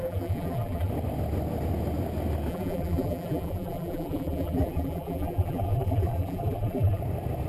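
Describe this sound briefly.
Diesel pickup truck engine running loud through a chrome exhaust stack in its bed, heard right beside the stack as the truck drives slowly.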